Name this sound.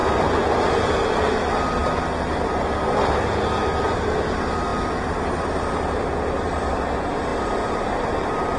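heavy machinery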